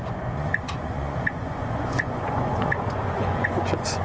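Cabin noise in a Tesla Cybertruck driving in traffic: a steady low road rumble. A short, high tick repeats evenly about every three-quarters of a second.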